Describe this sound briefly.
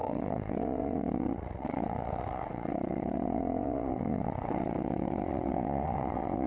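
Enduro motorcycle's single-cylinder four-stroke engine heard on board while riding, the revs climbing and dropping back over and over as the throttle is opened and eased off.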